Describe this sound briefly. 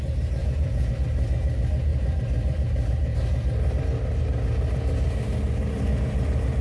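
Buick 455 V8, hot after running, idling steadily and loudly.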